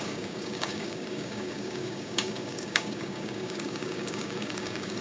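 Shrimp in tomato sauce simmering in a frying pan, the sauce bubbling and sizzling steadily, with three sharp pops in the first half.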